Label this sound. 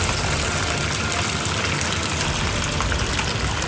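pouring liquid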